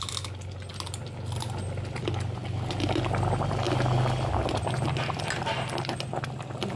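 A pot of curry at the boil, bubbling and popping in many small irregular ticks, over a steady low hum.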